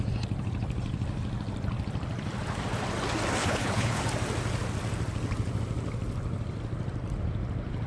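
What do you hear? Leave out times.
Steady low drone of a passing boat's engine under wind and water noise.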